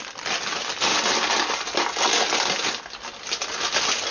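Clear plastic bag crinkling and rustling in a series of sharp crackles as hands pull it open to take out a microphone shock mount.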